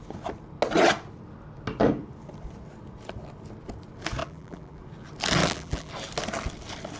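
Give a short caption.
A 2021 Panini Prestige football trading card Mega Box being torn open by hand and its foil packs pulled out. Irregular tearing and crinkling of wrapper and cardboard, coming in spells with short pauses between.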